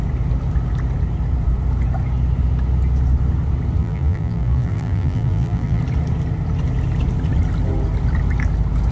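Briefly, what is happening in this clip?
River water lapping and trickling at the shore over a steady low rumble.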